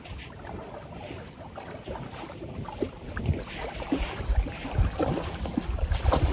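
Shallow lake water lapping gently at a sandy shore in small scattered splashes, with wind buffeting the microphone and growing stronger near the end.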